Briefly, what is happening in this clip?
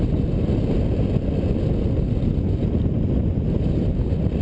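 Steady rush of wind buffeting the camera microphone on a hang glider gliding in to land.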